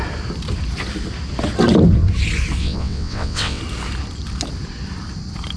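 A magnet with rusty rebar stuck to it being handled on a wooden deck: a heavy knock about two seconds in, then a few light clinks and scrapes of metal, over a steady low rumble.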